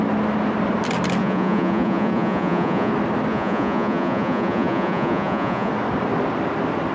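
Electric train running by with a steady rumble and a hum of steady tones. Two short sharp clicks come about a second in.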